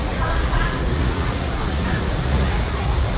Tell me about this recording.
Walking in the market district, Traffic sound, Street vendors selling sounds